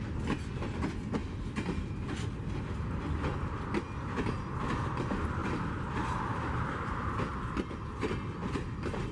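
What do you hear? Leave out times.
Empty steel mining hopper wagons rolling past close by: a steady rumble, with the wheels clicking and knocking over the rail joints.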